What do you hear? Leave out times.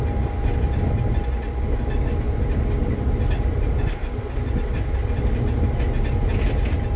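Scania N230 bus heard on board while under way: a steady diesel rumble.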